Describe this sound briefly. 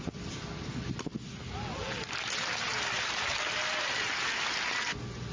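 Tennis ball struck by rackets a few times in a rally.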